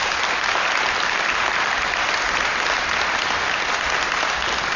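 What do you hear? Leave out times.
Audience applauding in a concert hall.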